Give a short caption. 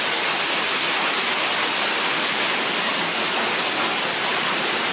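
A steady, even rushing hiss with no speech, like rain or running water; its source is not shown.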